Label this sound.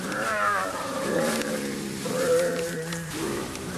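roar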